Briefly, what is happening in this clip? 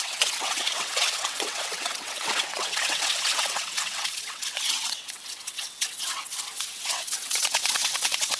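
Water splashing as a boxer and a black dog run and wade through a shallow creek.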